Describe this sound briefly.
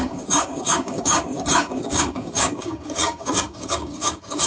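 Spokeshave shaving a wooden banjo neck in quick, repeated scraping strokes.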